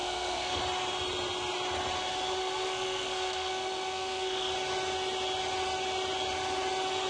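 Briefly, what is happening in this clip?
Handheld electric mixer running steadily, its wire beaters whipping cream in a glass bowl.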